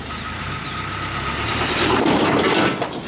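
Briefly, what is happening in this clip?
Dump truck's diesel engine running as the truck pulls forward with its bed still raised after tipping rocks.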